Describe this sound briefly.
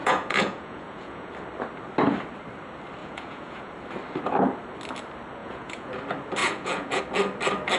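Bolts being fitted into a Mercury outboard's water pump housing.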